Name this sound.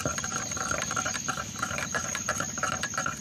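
insects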